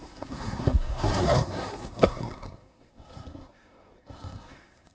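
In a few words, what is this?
horse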